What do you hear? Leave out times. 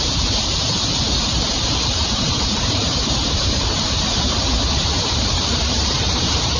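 A steady, high-pitched outdoor hiss with no separate sounds standing out.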